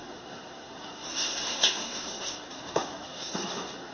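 Chopped cabbage pieces being put into a Thermomix's steel mixing bowl: a few light knocks and rustles, the sharpest about two seconds in.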